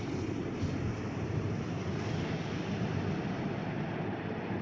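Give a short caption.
Airbus A380's four Rolls-Royce Trent 900 jet engines as the airliner passes low overhead on final approach with its landing gear down. It is loud throughout.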